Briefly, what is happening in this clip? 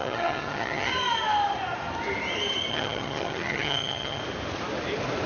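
People at the pool shouting encouragement to the swimmers.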